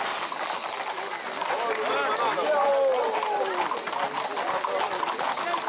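Hooves of a group of Camargue horses clattering on asphalt at a walk, with crowd voices over them; the voices are loudest about one and a half to three and a half seconds in.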